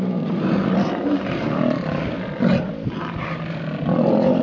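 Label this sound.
wild animals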